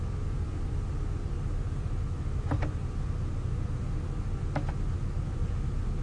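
Four sharp computer mouse clicks, the last two close together near the end, over a steady low background hum.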